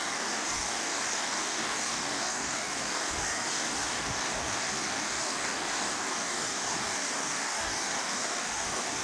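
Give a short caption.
Waterfall: water pouring and cascading over rocky ledges in a steady, unbroken rush.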